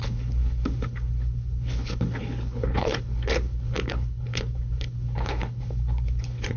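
Soft, irregular paper crackles and rustles as the pages of a book are turned, over a steady low electrical hum.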